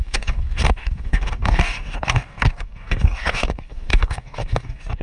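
Towed inflatable tube slapping and bumping over the lake's chop at speed: an uneven run of sharp knocks and scrapes with wind buffeting the camera's microphone underneath.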